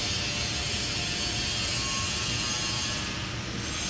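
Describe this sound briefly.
Steady machinery noise in a large workshop.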